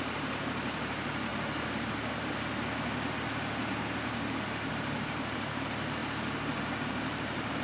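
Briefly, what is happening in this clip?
Creek water rushing in a steady, even wash.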